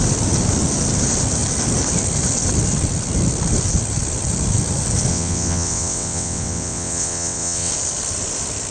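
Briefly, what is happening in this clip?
Bicycle tyres rolling over a gravel road with a steady hiss, while gusty wind buffets the microphone as a low rumble.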